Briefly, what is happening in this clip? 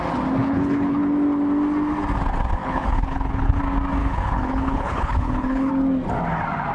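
Nissan 350Z drifting, heard from inside the cabin: the engine is held at high revs that keep rising and dropping while the tyres squeal and skid without let-up, smoking the tyres.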